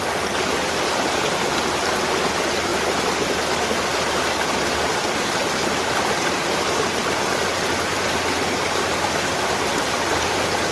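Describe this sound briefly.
Small creek tumbling over rocks in a short cascade: a steady rush of running water.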